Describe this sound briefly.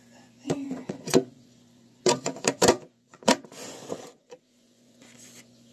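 Handling noise of small plastic cups and containers being moved, tapped and knocked together while a feeder cricket is caught. It comes as scattered sharp clicks and clatters, in three busier clusters, with rustling from the phone being jostled.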